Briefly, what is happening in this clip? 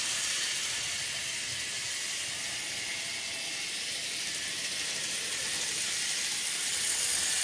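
N gauge model trains running on the track: a steady hissing whir of small motors and wheels on rail.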